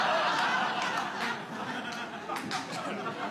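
Audience laughing, loudest at first and dying down over the next couple of seconds into scattered chuckles.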